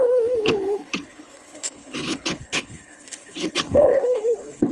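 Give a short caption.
Knife blade chopping and slicing into the hard cut end of a sugar palm flower stalk: scattered sharp cuts.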